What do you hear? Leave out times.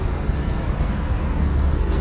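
City road traffic: a steady low rumble of cars and other vehicles, swelling a little as vehicles go past.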